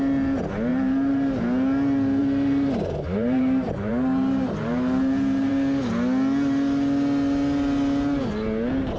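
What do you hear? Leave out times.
Ski-Doo mountain snowmobile's two-stroke engine running hard in deep powder, held at high revs with repeated throttle chops.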